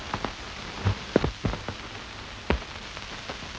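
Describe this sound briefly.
Steady hiss and crackle of an old 1930s optical film soundtrack, with a scatter of irregular clicks and pops.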